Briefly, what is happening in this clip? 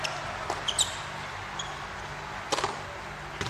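Tennis rallies on a hard court: a tennis ball repeatedly struck by racquets and bouncing, each hit a sharp pop, in two runs of shots with voices in between.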